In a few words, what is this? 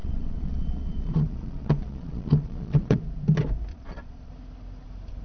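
car engine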